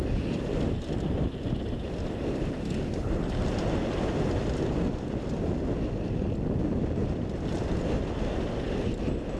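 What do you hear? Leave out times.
Wind buffeting a helmet-mounted action camera's microphone at downhill mountain-bike speed, mixed with the rumble of tyres and the rattle of the bike over a dirt and gravel trail. A few sharp clicks stand out from the steady noise.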